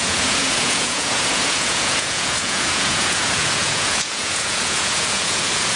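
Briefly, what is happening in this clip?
Torrential rain falling steadily: an even, unbroken hiss of a heavy downpour on pavement, grass and trees.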